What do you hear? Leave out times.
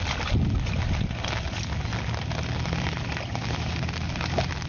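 Steady rain falling on water and vegetation, a dense patter of drops, with a low rumble of wind on the microphone underneath.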